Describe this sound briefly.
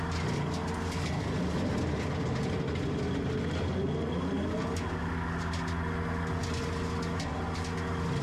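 Compact track loader's diesel engine running steadily.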